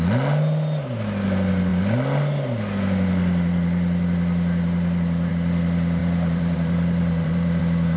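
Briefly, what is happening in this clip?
McLaren P1 GTR's twin-turbo V8 idling steadily with a deep, even hum.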